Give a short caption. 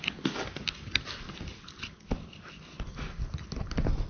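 Labrador puppies chewing and mouthing close to the microphone: irregular small clicks, scratches and scuffs.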